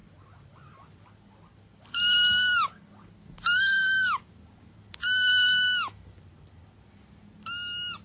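A tabby kitten meowing four times, high-pitched calls each held level and dropping at the end, the last one shorter and quieter.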